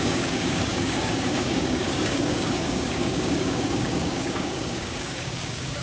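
Chapli kababs frying in a large shallow pan of hot oil: a steady, dense sizzle of bubbling oil, easing slightly near the end.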